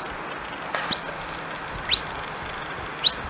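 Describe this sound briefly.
Four sharp, high whistles, each sweeping upward.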